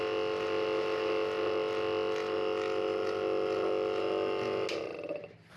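Refrigerator compressor, freshly fitted with a new copper motor winding, running on the test bench with a steady electric hum while its current draw is checked. The hum cuts off with a click about five seconds in.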